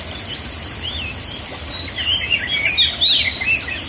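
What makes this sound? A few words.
bird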